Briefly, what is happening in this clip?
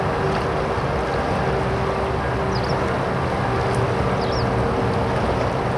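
Steady rush of the Rhine's current flowing past the bank, with faint high chirps scattered through and a faint steady low hum.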